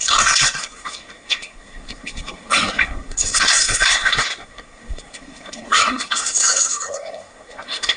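Loaded ATX RS 500 prowler sled being worked: small metallic clinks and rattles of the steel sled and its plates, with three short hissing rushes about three seconds apart.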